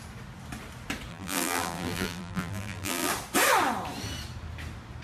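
Air impact wrench working the lug nuts of a car wheel: three short bursts, each winding down in pitch as the trigger is let go.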